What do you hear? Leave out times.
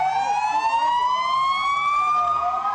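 Several police vehicle sirens wailing at once, their rising and falling tones overlapping out of step as a convoy of police vans drives off.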